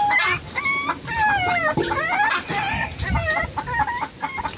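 Short, high-pitched animal calls repeated throughout, coming quicker and shorter near the end.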